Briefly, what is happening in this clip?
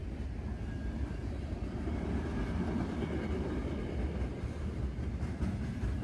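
Freight cars rolling past close by: a steady rumble of steel wheels on the rails, with clacking over rail joints and scattered clanks, and at times a faint high wheel squeal.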